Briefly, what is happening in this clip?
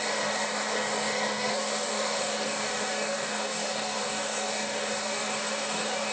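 Suntec POP-8618 hot-air popcorn maker running: its blower motor gives a steady whine over the rush of hot air.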